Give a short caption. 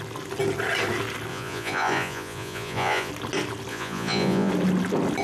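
A metal spoon stirring thick, simmering chicken curry in a metal pot, scraping through the gravy with several sharp clinks against the pot, over the faint sizzle of the curry cooking on the flame.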